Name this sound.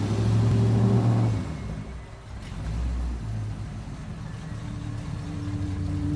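car engine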